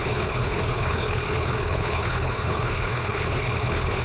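1995 John Deere 6230's 4.5-litre four-cylinder diesel engine running steadily under load, pulling a two-furrow reversible plough through the soil.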